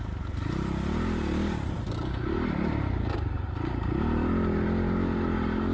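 SSR Motorsports SR300 dirt bike engine breathing through a Pro Circuit exhaust, revving up and down repeatedly as the throttle is worked, then held steadier and a little louder around the middle. The engine is running cleanly, with no bobbling or misfire.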